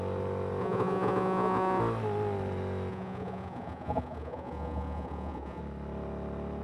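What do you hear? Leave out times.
Yamaha MT-07's 689 cc parallel-twin engine breathing through a Danmoto aftermarket exhaust, heard from the saddle, running hard up the revs and easing off again in several rising pulls.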